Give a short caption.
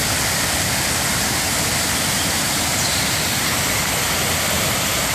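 Forest stream swollen after rain, rushing in white water over a small cascade and fallen logs: a steady, loud rush of water.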